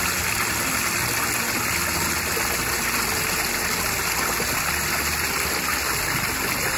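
A small waterfall spilling over rocks into a shallow stream: a steady splashing of running water.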